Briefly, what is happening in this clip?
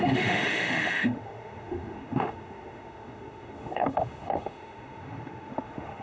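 Underwater scuba breathing through a regulator.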